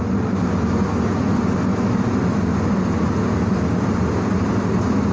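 Steady machine drone with a low hum underneath, unchanging throughout, with no separate knocks or clicks standing out.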